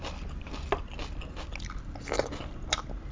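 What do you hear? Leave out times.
Close-miked chewing and biting of food, a continuous run of small wet mouth clicks.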